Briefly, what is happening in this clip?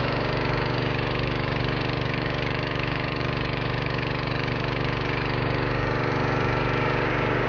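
Small single-cylinder four-stroke water pump engine running steadily on LPG from a 3 kg gas cylinder, fed through a gas converter on the carburettor.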